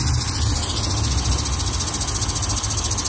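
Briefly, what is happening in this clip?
Steady high-pitched insect chorus, such as crickets, with a low rumble underneath that comes and goes.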